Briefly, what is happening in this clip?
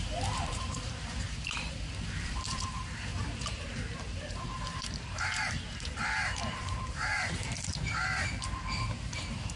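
Raw crabs being cleaned by hand: small cracks, snaps and tearing as the shells are pried off and the bodies broken apart.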